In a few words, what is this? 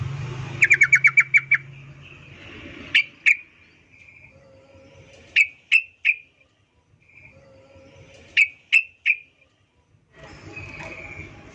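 bulbul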